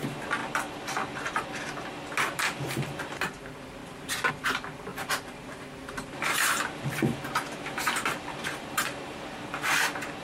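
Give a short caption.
Irregular small clicks and taps of 3D-printed plastic brackets being shifted along a wooden dowel and set against the floor, with quiet gaps between.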